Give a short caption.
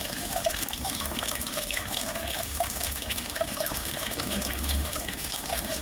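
Steady trickling and bubbling of aquarium water, with fine crackling splashes and a wavering hum underneath.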